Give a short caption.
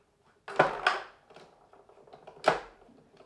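Wooden tabletop foosball game in play: the ball and rod-mounted players knocking, about five sharp, irregular clacks with lighter ticks between.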